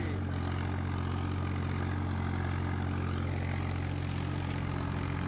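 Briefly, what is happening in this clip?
Tractor diesel engine running steadily under load while pulling a disc harrow through heavy soil, a constant low hum.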